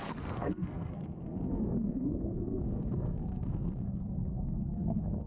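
Water splashing as a bass is released into the river. From about half a second in, there is a loud, muffled rumble of moving water with all the high sound gone, as heard with the microphone dipped underwater. It opens up again just before the end.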